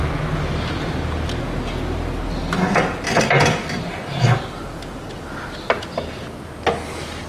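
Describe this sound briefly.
Knocks and clunks of metal and rubber parts being worked in a car engine bay as the torn front engine mount is pulled out.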